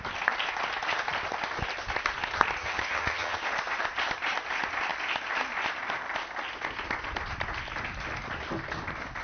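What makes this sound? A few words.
applause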